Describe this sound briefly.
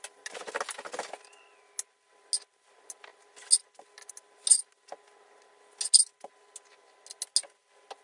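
Metal spoon and fork clinking and scraping against a cast-iron skillet and a glass baking dish as stuffing is scooped out and spread, in many short sharp clicks.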